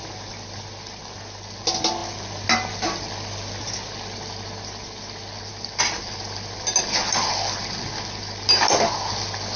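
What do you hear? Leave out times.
A flat metal spatula stirring thick chicken masala in a metal pan, scraping and knocking against the pan in irregular strokes.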